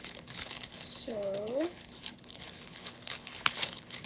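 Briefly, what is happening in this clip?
Paper wrapping crinkling and rustling as a small leather handbag with a paper-covered strap is handled and turned over. Scattered small clicks run through it.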